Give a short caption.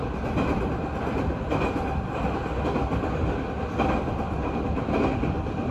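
Jōshin Electric Railway electric train running along the track, its wheels clicking over rail joints.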